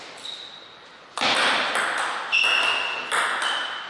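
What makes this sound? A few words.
table tennis ball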